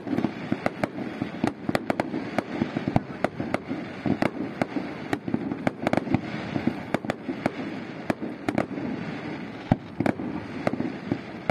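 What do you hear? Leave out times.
Fireworks display.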